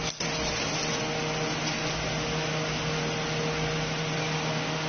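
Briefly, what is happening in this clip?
Steady low mechanical hum with a few light clicks and knocks as food is served from a large aluminium cooking pot into foam takeaway containers.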